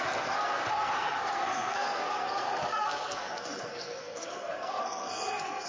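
Basketball game sound on an indoor court: the ball bouncing on the hardwood floor, with a steady murmur of voices in a large hall.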